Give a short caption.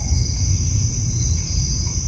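Steady chorus of crickets trilling, over a low steady rumble, with a few faint taps.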